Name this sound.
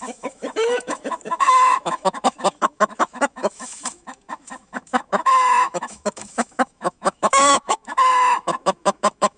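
chicken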